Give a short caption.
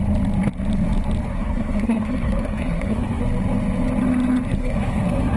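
Wind rushing over the microphone, with tyre and road noise, as a trike speeds downhill, loud and steady throughout.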